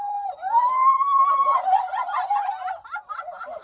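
High-pitched whooping and shrieking from several voices, with laughter: one long call that rises and holds about a second in, then overlapping shouts and giggles.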